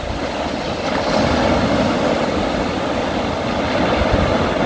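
Steady wash of small waves breaking and running over a shallow sandy beach, with an uneven low rumble underneath.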